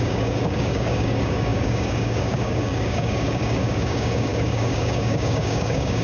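Gleaner M3 combine running steadily while harvesting corn: a constant engine drone with a low, even hum and the dense noise of the threshing machinery.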